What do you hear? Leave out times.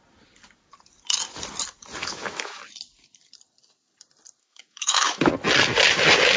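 Popcorn being shaken in a clear plastic bag with its seasonings: the plastic crinkles and the popcorn rustles and crunches against it. The noise comes in long stretches, with several short breaks and a quiet gap later on.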